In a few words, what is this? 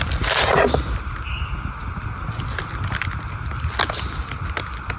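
knife cutting cabbage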